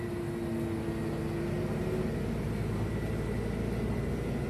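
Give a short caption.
Inside a NefAZ 5299.40 city bus on the move: engine and drivetrain running under a steady low rumble of road noise, with a whine that rises and falls in pitch several times as the bus speeds up and slows.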